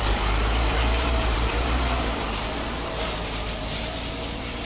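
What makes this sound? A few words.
truck engine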